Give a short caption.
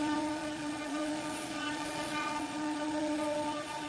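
CNC wood carving router's spindle running as it cuts, a steady whine over a hiss of cutting, swelling and easing slightly in level.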